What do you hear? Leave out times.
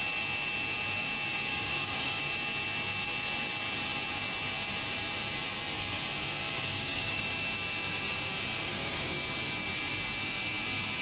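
DMU five-axis CNC machining centre milling a metal block with a small end mill: a steady high spindle whine over the continuous hiss of cutting.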